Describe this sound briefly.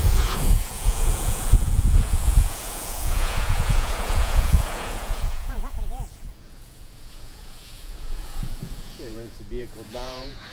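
Garden hose spraying water hard into a plastic wash bucket onto car-wash soap and a microfibre wash mitt.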